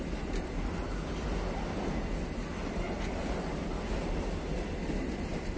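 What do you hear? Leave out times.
Empty freight train's hopper wagons rolling past on the track: a steady rumble of steel wheels on rail with frequent short, irregular clicks and clatter.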